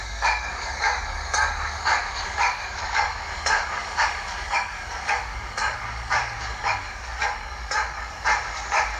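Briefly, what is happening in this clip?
Sound-fitted Dapol OO gauge GWR Mogul model running, its speakers playing recorded GWR Manor class steam exhaust from a Zimo MX659 sound decoder.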